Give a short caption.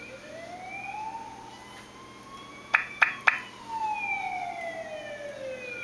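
A siren wailing.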